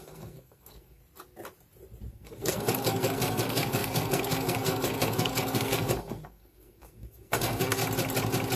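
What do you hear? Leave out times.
Brother sewing machine running a zigzag stitch in five starts and stops.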